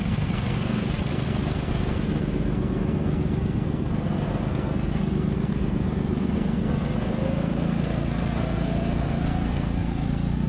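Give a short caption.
Go-kart engine running steadily, recorded close up.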